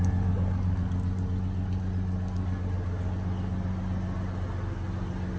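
Ford F-150's 4.9-litre straight-six engine idling, a steady low hum.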